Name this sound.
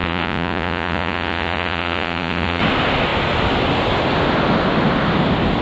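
ocean surf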